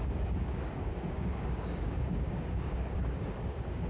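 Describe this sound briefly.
Local passenger train running along the track, heard from an open coach doorway: a steady, loud rumble of wheels and carriages.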